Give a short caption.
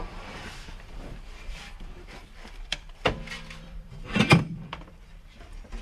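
Scattered knocks and clunks as a police-car rear partition with a tubular frame is manoeuvred into the back seat area and bumps against the car's interior.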